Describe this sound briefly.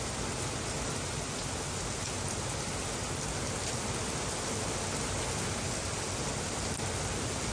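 Heavy rain falling steadily on grass, pavement and leaves: a dense, even hiss.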